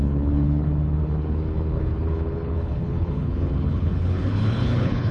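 Highway traffic passing close by: car engines and tyres making a steady, loud low rumble, with a little more high-pitched road noise near the end.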